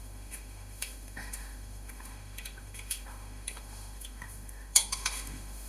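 Mostly near silence with faint scattered ticks, then three sharp clinks of a steel ladle against a steel plate about four and a half seconds in as curry is served.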